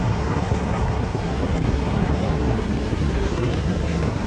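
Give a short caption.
Sodi RT8 rental kart's single-cylinder four-stroke engine running hard close under the onboard camera, its pitch rising and falling as the kart brakes into and accelerates out of corners. Wind noise on the microphone.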